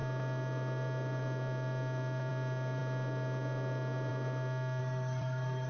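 Steady electrical hum on an old 16 mm film soundtrack, with faint high steady tones above it and a faint tick near the end.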